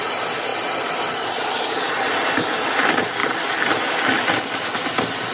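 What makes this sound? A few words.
vacuum cleaner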